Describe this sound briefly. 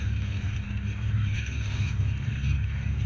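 Suzuki Samurai 4x4 driving at road speed: its engine and the wind make a steady, dull, low rumble, heard through a GoPro's closed housing.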